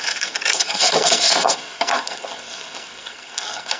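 Small scissors snipping 200 g kraft cardstock, several short cuts in the first two seconds, angling off the corners of the glue tabs.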